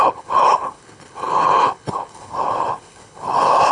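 A man breathing out and in heavily through the mouth, a series of about six breathy huffs and gasps in quick succession with no voice in them, demonstrating pent-up energy being let out through the breath.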